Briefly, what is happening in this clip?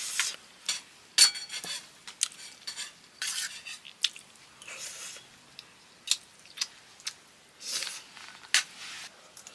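Steel spoon clinking and scraping against a steel plate while eating rice and dal, in irregular clicks and scrapes.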